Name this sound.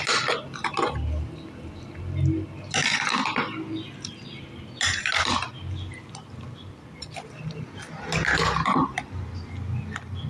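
spoon and bowl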